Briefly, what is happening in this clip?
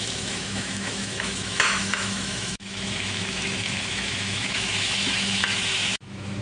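Food frying in oil in a pan, a steady sizzling hiss over a constant low hum.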